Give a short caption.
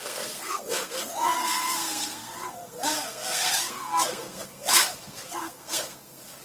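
A 7-inch FPV quadcopter's 2207.5 brushless motors and propellers buzz, their pitch rising and falling with short bursts of throttle.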